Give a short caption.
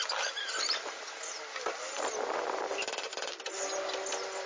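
Hand tools working on a car's front suspension: scattered metal clinks and scrapes of a wrench on the steering knuckle and ball joint.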